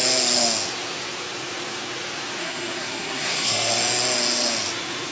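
A sleeping person snoring: two long pitched snores with a breathy hiss, one at the start and another about three and a half seconds in.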